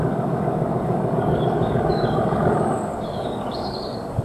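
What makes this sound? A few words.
bird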